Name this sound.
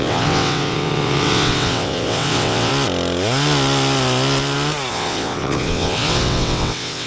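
chainsaw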